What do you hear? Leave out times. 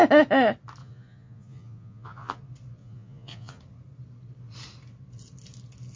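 Light taps and rustles of paper and cardstock being handled as a stamped sentiment panel is pressed onto a card.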